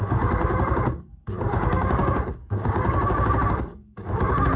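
Overlocker (serger) running in four short bursts of about a second each, with brief pauses between them, stitching and trimming the fabric edge with its cutting knife while the fabric is guided around a curve.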